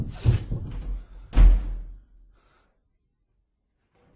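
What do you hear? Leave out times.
Three loud slamming bangs.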